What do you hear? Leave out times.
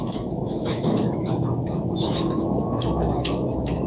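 A man chewing stewed bantam chicken with crisp skin, close to the microphone.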